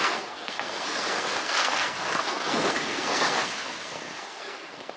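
Skis scraping and hissing across early-season snow in a quick series of turns, each turn a swell of hiss, with wind on the microphone; the swells fade off near the end.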